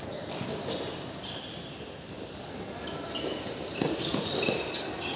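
Players' shoes squeaking on a hard court floor during a football match, many short high squeaks, with a ball thudding about half a second in and again near the end. Faint shouts from players come in the background.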